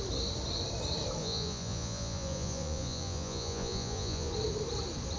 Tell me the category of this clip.
Soundscapes > Nature